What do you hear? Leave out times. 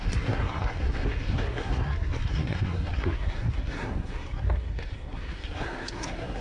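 Hardtail mountain bike ridden fast on a dry gravel-and-dirt trail: steady wind buffeting on the chest-mounted action camera's microphone, with tyre noise and scattered rattles and knocks from the bike.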